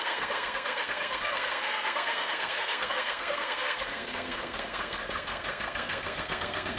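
Farmall C tractor's four-cylinder gasoline engine running, uneven at first, then settling into a rapid, even beat about three and a half seconds in.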